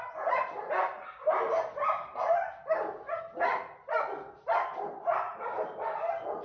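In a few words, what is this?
dog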